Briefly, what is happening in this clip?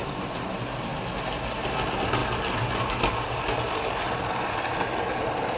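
00 gauge model train running on the layout's track.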